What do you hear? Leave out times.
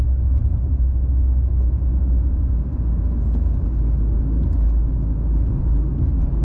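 Steady low rumble of a car's engine and tyres on the road, heard from inside the cabin while driving.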